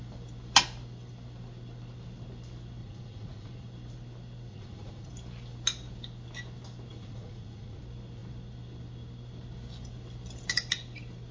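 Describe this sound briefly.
A few sharp clinks of a small metal spoon against the pastries and baking tray as jam is spooned in.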